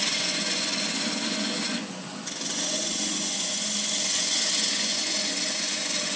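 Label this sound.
wood lathe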